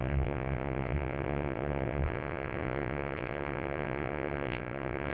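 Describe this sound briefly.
Car engine running at speed in a chase, a steady drone that jumps in pitch and level at each film cut.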